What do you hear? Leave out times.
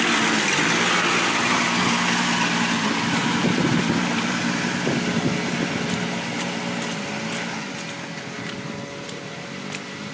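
Kubota B6200 compact tractor's three-cylinder diesel engine running as the tractor drives away along a muddy track, its engine speed rising and falling a little.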